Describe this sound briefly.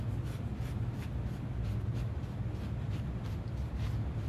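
Cloth rag rubbing and rustling over a wooden guitar body as stain is wiped in, in many short, irregular scuffing strokes. A steady low hum runs underneath.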